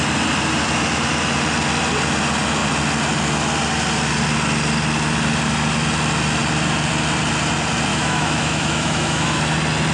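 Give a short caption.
Diesel tractor engines running hard and steady under load: a Massey Ferguson 260 and New Holland tractors chained together, pulling a heavily loaded sugarcane trolley.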